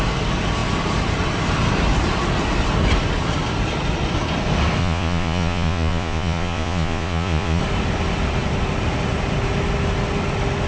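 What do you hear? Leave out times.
Steady road and engine noise inside a car cruising at highway speed, a low rumble.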